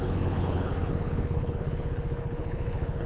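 Motorcycle engine running steadily under way, its firing pulses even, with wind rushing over the microphone.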